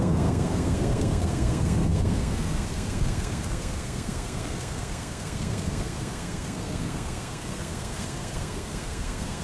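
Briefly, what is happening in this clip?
Steady rain falling.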